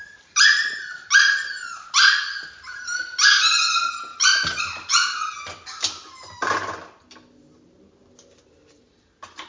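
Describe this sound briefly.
Parson Russell Terrier puppy whining to be let out of its pen.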